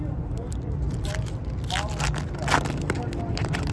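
A 2022 Topps Finest Flashbacks foil trading-card pack being torn open and crinkled in the hands. It makes a run of sharp crackles and rips, busiest in the middle and loudest a little under three seconds in.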